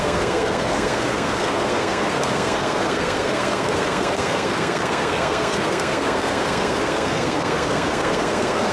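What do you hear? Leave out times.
Small shallow brook running steadily over its bed, with continuous babbling and splashing of water.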